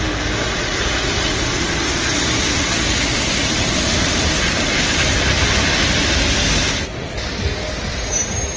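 Steady hiss of rain and car tyres on a wet street, with cars passing slowly. It cuts off suddenly about six and a half seconds in, leaving a quieter background with a few faint high tones near the end.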